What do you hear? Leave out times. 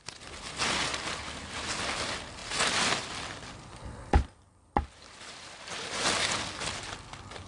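Hatchet chopping the stem ends of a birch bath broom against a wooden stump.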